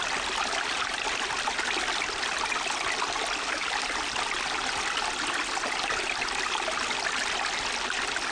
SBG, Les Llobateres - Riera
Riera de Les Llobateres, a su paso por una de las áreas más vírgenes del entorno natural de Sant Bartomeu.
Spain, 6 August 2011, 14:00